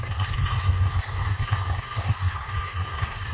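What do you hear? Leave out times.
Diesel tractor engine running as it hauls a loaded trolley, its low steady hum growing louder as the tractor comes closer.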